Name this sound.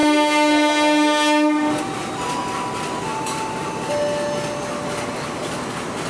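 train horn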